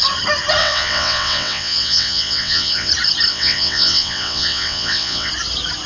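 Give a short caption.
Insects chirping in high, rapid pulse trains with short gaps, and occasional faint bird calls.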